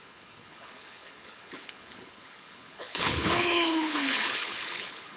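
A person jumping off a cliff into a river pool: a sudden loud splash about three seconds in that hisses on for nearly two seconds, with a shout falling in pitch over it. Flowing water runs quietly underneath.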